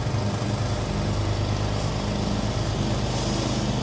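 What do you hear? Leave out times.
A Craftsman 12.5 hp riding mower and the 13.5 hp engine of the 60-inch Swisher pull-behind mower it tows, both running steadily while cutting long grass.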